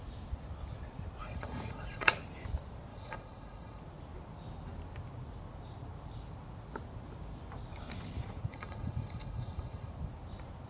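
A few scattered sharp clicks and knocks as the pipe and valve fittings of a homemade water ram pump are handled, the loudest about two seconds in, over a faint low rumble.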